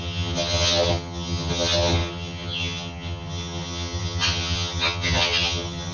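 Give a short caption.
Hand socket wrench clicking and metal nuts clinking as the wheel nuts are run down onto a tractor's front wheel hub: irregular sharp clicks, often in short clusters, over a steady low hum.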